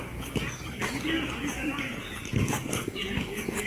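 Indistinct voices of players on a sports field, with scattered footfalls and knocks and one sharp thump about two and a half seconds in.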